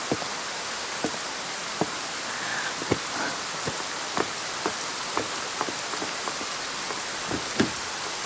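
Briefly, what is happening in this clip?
Steady heavy rain with scattered sharp drips tapping.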